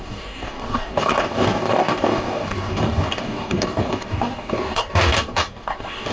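Footsteps crunching and scuffing over debris, with scattered clicks and a loud cluster of crunches about four and a half seconds in.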